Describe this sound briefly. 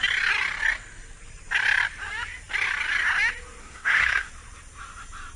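Hyacinth macaw squawking over and over.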